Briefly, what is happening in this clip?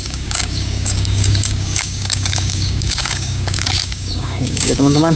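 Sharp clicks and taps of two batteries and a plastic battery holder being handled as the batteries are fitted into a toy train.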